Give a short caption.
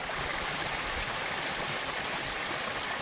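Shallow forest stream running over rocks, a steady, even rush of water.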